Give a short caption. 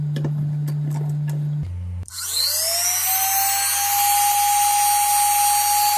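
Small handheld rotary tool (Dremel-type) with a sanding drum spinning up.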